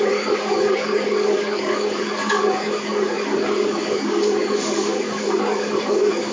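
Aluminum rod rewinding machine running: its single motor and gear drive make a steady hum with a continuous mechanical whirr as the rod winds onto the reel.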